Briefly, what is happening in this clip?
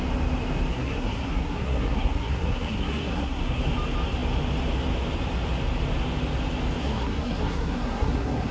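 Steady road and engine noise heard inside a 1-ton refrigerated box truck's cab at highway speed, with tyre hiss from the wet road surface under a constant low hum.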